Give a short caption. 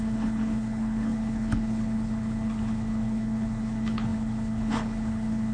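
Steady electrical hum made of a few fixed tones, with a handful of faint keyboard and mouse clicks scattered through it.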